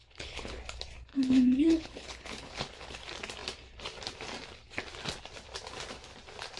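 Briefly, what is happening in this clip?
Clear zip-top plastic bag crinkling and crackling as it is handled close to the microphone, a dense run of sharp little crackles throughout.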